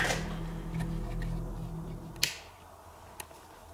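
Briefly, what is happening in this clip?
A few small clicks over a low steady electrical hum as the lights are switched off.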